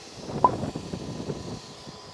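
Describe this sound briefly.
Cordless drill opening up a hole in a van's sheet-metal roof with a step bit.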